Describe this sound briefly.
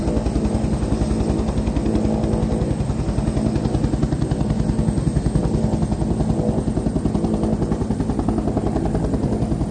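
Bell 412 twin-turbine helicopter hovering low: the rapid, steady chop of its four-blade main rotor over the engine noise.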